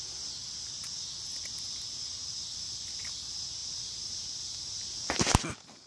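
Steady high-pitched trilling of an insect chorus. A little over five seconds in, a short loud burst of rustling and handling noise comes as the phone swings through leaves, and then the sound drops away, muffled, for a moment.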